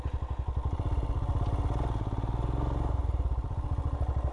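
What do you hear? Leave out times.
Royal Enfield Himalayan's single-cylinder engine running as the motorcycle is ridden, its note shifting several times with the throttle.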